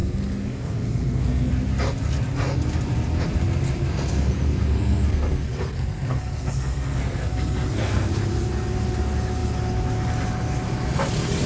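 Intercity bus's engine and road noise heard from inside the passenger cabin: a steady low rumble with a few short clicks and rattles.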